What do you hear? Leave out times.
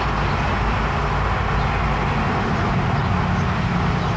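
Engine noise from a distance.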